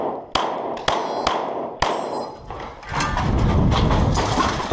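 Five semi-automatic pistol shots in about two seconds, unevenly spaced, followed by about two seconds of low rushing noise.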